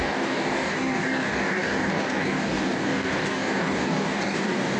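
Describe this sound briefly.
Lionel O-gauge model freight cars rolling past on the track.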